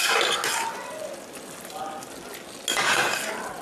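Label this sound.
stirring pot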